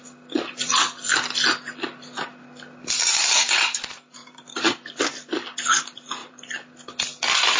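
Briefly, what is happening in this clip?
A person biting into a block of hard clear ice and chewing the pieces: rapid sharp cracks and crunching, again and again throughout, with a few longer bouts of grinding crunch.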